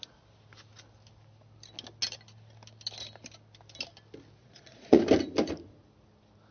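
Light metallic clinks and jingles as things are handled in an open pool heater's sheet-metal cabinet, then a louder knock and rustle about five seconds in.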